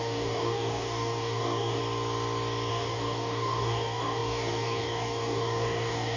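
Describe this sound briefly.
Small air compressor running steadily with a low even hum, under the hiss of an air spray gun spraying latex paint.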